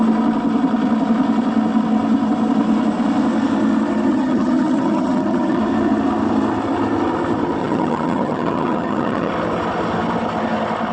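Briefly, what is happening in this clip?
Helicopter noise played back as a simulation of emergency-centre noise: a loud, steady engine and rotor drone.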